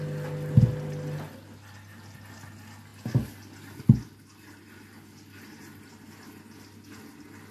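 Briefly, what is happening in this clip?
Candy front-loading washing machine, overloaded with about 8 kg in a 7 kg drum, during a rinse.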